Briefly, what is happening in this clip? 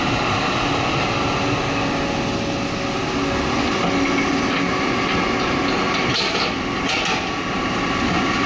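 Hitachi hydraulic crawler excavator's diesel engine running steadily under load while it digs soil and swings to load a dump truck, with a few sharp metallic clanks from the bucket and boom.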